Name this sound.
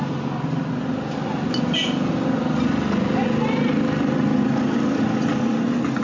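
vehicle engine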